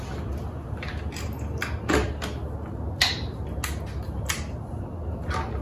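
Knocks and clicks of a Velotric e-bike battery pack being handled and slid into the frame's down tube, about nine in all, with the loudest about three seconds in. A steady low hum runs underneath.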